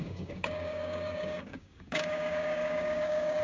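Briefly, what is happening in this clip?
Epson L3150 inkjet printer running its power cleaning cycle: after a few light clicks.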